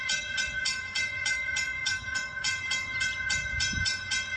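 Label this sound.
crossing bell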